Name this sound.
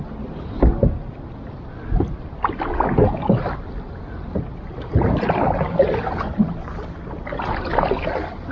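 kayak paddle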